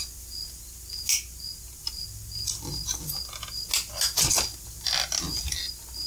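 Scattered hard plastic clicks and knocks from handling a UPS's plastic front cover plate and pushing its board connector back onto the socket, with a quick run of sharper clicks around the middle.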